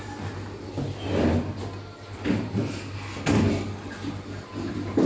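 A handful of short, soft knocks and clunks of things being handled in a kitchen, spread unevenly over a few seconds, over a low steady hum.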